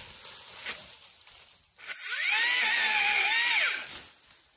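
Makita XAU02 36V cordless pole saw's electric motor and chain spinning up with a quick rising whine about two seconds in, running for about a second and a half at steady speed, then winding down as the trigger is released.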